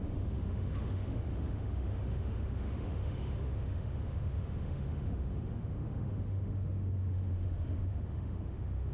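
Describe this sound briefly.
Steady wind buffeting a moving camera's microphone, over the constant low rumble of car traffic on a busy city avenue.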